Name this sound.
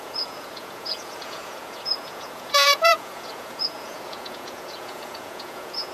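honk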